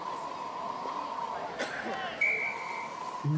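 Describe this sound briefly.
A siren wails.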